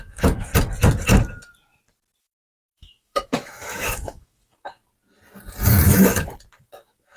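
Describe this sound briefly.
Drawknife shaving a wooden workpiece held in a bench vise: a run of short, irregular scraping strokes.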